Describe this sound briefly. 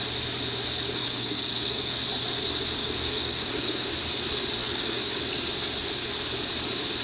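Aquarium pump and water flow running steadily, a constant low hum and a high whine under a wash of moving water.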